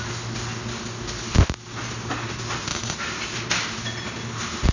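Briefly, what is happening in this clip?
CO2 MIG welder tack-welding a steel seat-bracket frame: short spells of arc crackle and hiss, over a steady low hum.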